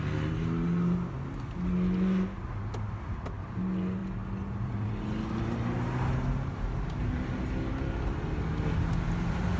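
Car engine accelerating in several bursts, its pitch rising and dropping back between them, over steady road noise heard from inside a moving car.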